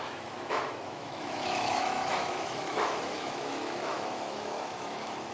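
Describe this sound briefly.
A road vehicle passing.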